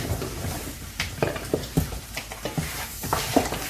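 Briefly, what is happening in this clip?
Meat and onions frying and sizzling in oil in a large metal pot while a wooden spoon stirs them, scraping and knocking against the pot many times.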